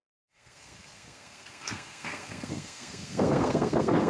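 Wind buffeting and handling noise on a phone's microphone outdoors, with a sharp click about two seconds in, growing much louder and rougher near the end as the phone is moved.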